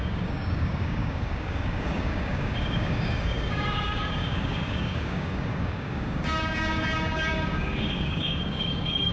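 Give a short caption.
Busy city street traffic with a steady engine rumble and several vehicle horns honking.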